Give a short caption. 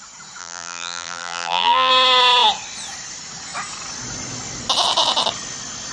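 Lamb bleating over a background that fades in from silence.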